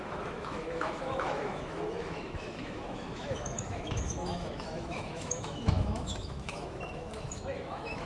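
Table tennis rally in a busy hall: a celluloid ball clicks sharply off the bats and table over a steady murmur of voices, with short high squeaks from the players' shoes on the floor. A heavy thump comes about five and a half seconds in.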